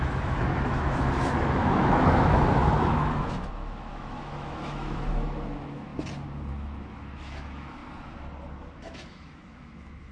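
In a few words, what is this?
vehicle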